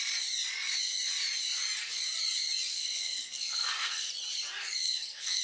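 A flock of parrots in an aviary, macaws, sun conures and grey parrots among them, squawking and screeching all at once in a constant shrill chorus.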